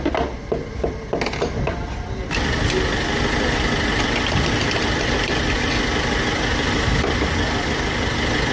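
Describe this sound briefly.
A rod knocking a piston down through a ring compressor into a cylinder bore of a Hyundai Verna diesel engine block.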